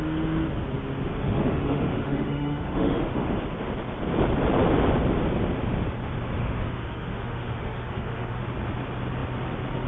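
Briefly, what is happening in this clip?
Motorcycle engine heard from on the bike as it accelerates on the open road.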